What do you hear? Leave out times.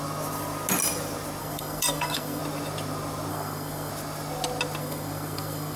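A steel pry tool clinking against the crankshaft and bearing shells of a Hyundai D4CB diesel while a seized connecting-rod bearing shell is pried out.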